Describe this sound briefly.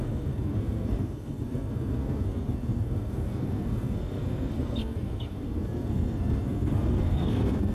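Steady low rumble of wind and surf on a beach, with short high bird calls.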